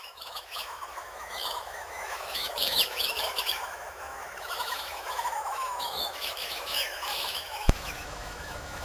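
Birds chirping and tweeting, faint, as a nature ambience. About seven and a half seconds in, a sharp click, then a steady low hum that is louder than the birds; just before the end a pitched tone starts, sliding down.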